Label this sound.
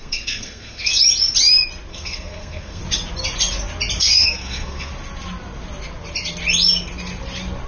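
finches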